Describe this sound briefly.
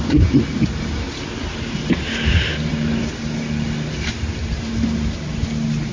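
Paintbrush working gloss onto a plastic front door: faint scattered taps and brushing sounds over a steady low hum.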